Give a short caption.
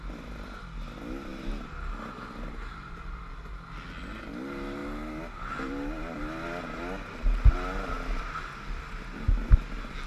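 Off-road race machine's engine revving up and down again and again as it is ridden hard over rough trail, heard from a helmet-mounted camera.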